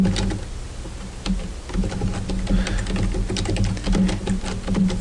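Typing on a computer keyboard: a run of faint, irregular key clicks as an address is entered, over a low steady hum.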